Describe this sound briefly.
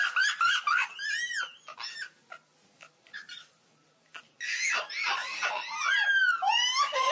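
People laughing hard in high-pitched, squealing fits.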